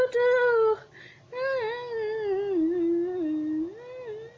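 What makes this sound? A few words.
female voice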